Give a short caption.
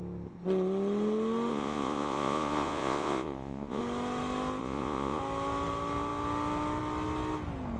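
Car engine accelerating up through the gears.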